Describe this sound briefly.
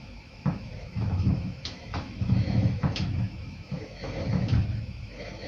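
Hand-cranked jar-lid seaming tool being turned around the tin lid of a three-litre glass jar, sealing it: irregular metallic clicks and low knocks as the roller crimps the lid onto the rim.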